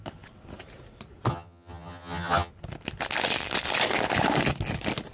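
Trading card pack wrapper being torn open and crinkled in the hands: a dense crackly rustle from about two and a half seconds in, after a few faint clicks of cards being handled.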